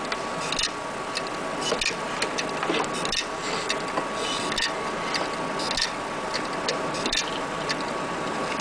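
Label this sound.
hard drive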